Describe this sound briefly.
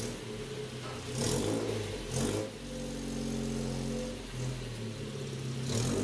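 Engine of a 1951 Chevrolet rat-rod pickup running and being revved, its pitch rising and falling several times over a steady low drone, as the truck reverses slowly.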